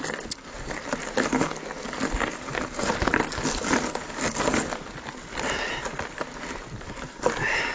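Mountain bike going along a narrow, rough singletrack: a continuous jumble of crackling, rustling and knocking from tyres, stones and brush.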